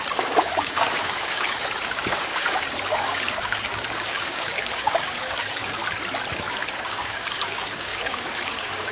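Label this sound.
stream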